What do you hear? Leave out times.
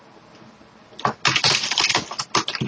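Typing on a computer keyboard.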